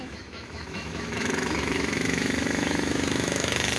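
A motorcycle engine running close by, starting about a second in and holding loud and steady with a rapid pulsing beat.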